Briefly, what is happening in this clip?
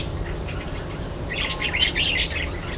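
A flock of budgerigars chattering continuously: many short, high chirps overlapping, with busier spells now and then.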